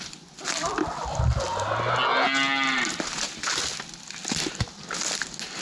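A farm animal calling once: one drawn-out, pitched call of about a second and a half that drops in pitch as it ends, with footsteps crunching on dry leaf litter around it.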